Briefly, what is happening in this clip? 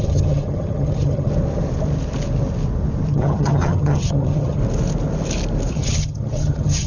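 Steady road and engine noise heard inside a moving car.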